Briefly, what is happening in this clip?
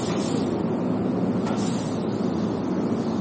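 Steady rumble inside a Keihan Liner electric train car.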